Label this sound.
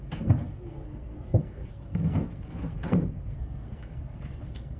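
knocks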